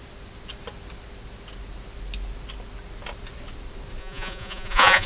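Small hinged metal mint tin being handled on a workbench: faint scattered ticks, then one short sharp metallic clack about four and a half seconds in as it is set down.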